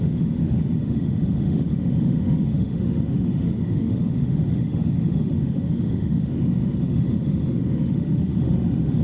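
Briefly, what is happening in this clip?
Steady roar of an Airbus A321-211 in flight, its CFM56 turbofan engines and the rushing air heard from inside the cabin, with two faint high steady tones on top.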